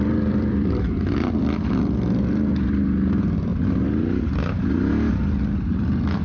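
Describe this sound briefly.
Can-Am Renegade XMR ATV's V-twin engine running under way on a trail, the throttle rising and falling in repeated revs.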